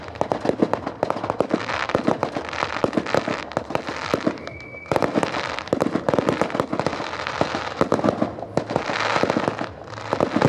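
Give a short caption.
Fireworks display: dense, rapid crackling and popping of fireworks going off over a continuous hiss.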